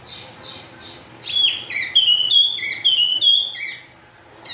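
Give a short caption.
A caged wambi songbird singing: phrase after phrase of quick, high notes that each drop sharply in pitch, with short pauses between the phrases.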